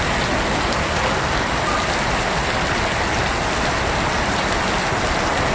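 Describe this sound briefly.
Heavy rain falling steadily and hard.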